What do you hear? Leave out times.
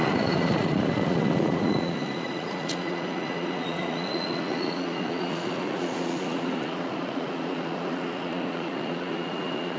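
São Paulo Metro Line 1 train pulling into an underground station.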